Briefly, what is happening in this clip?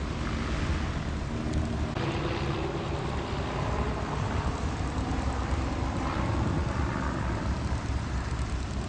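Piston engines and propellers of a formation of three biplanes droning steadily overhead during a flypast. Several engine tones overlap and drift slightly in pitch.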